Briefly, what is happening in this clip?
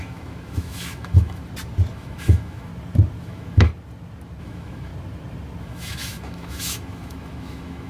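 Hands patting a wet crocheted doily flat on a towel-covered countertop.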